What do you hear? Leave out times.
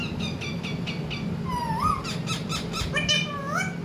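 Rose-ringed parakeets (Indian ringnecks) calling in a run of short squawks and chirps, many ending in a quick upward hook.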